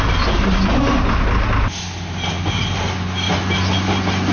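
Heavily loaded Ashok Leyland truck's diesel engine running with a heavy low rumble. About one and a half seconds in it drops to a quieter, steady hum.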